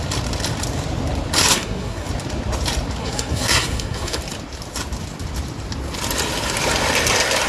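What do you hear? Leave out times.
Wind buffeting the microphone as a low rumble, with two short sharp taps.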